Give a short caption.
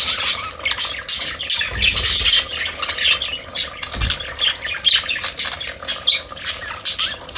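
A small flock of budgerigars chirping and chattering, with a constant stream of short, high chirps and squawks. A few brief low rumbles come and go underneath.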